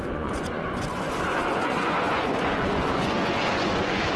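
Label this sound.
jet engine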